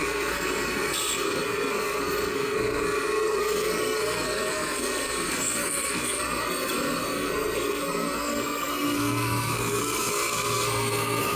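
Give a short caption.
JCB 81 tracked excavator's diesel engine running steadily under hydraulic load while it digs and swings a bucket of soil.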